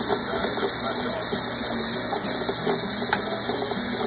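A thin stream of tap water running steadily from the faucet into a sink, over a low steady hum, with a few faint clicks as a cat laps at the stream.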